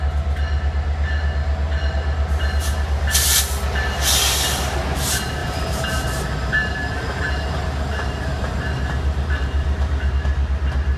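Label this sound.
train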